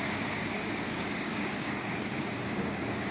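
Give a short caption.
Log flume water rushing steadily, pouring down the ride's chute and churning through its channel, with a low steady hum underneath.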